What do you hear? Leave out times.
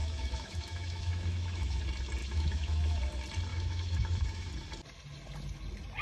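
Wind buffeting the phone's microphone.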